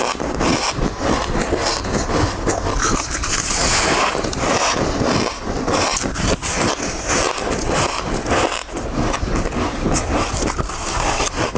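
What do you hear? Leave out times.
Close-up crunching of powdery frost-ice being bitten and chewed, with a metal spoon scraping and scooping through it, as a dense continuous crackle.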